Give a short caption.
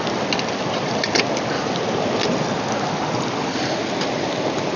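Creek running steadily.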